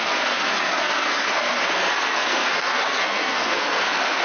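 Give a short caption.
Shallow stream running steadily over its bed: a continuous, even rush of flowing water with no breaks.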